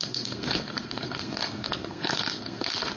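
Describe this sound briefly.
Clear plastic packaging crinkling in quick, irregular crackles as fingers squeeze a foam toast squishy through the bag.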